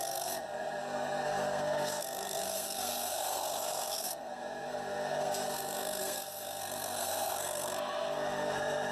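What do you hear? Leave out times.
Electric motor running a white grinding wheel, with a rubber flip-flop sole held against it to finish its edge.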